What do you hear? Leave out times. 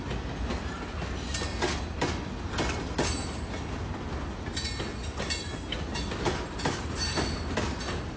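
Freight cars (tank cars and box cars) rolling past: a steady low rumble of steel wheels with repeated clacks as the trucks cross rail joints.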